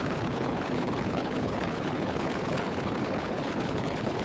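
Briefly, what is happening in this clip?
Can-Am Spyder three-wheeled motorcycle's engine running steadily at road speed, under a loud, steady rush of wind over the microphone.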